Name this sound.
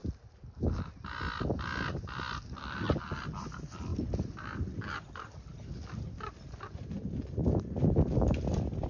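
raven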